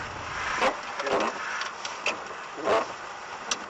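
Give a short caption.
Car on the road.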